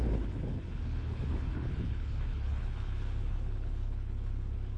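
BMW 335i's turbocharged inline-six engine running at idle, a steady low rumble, as the car creeps slowly forward onto a wooden ramp.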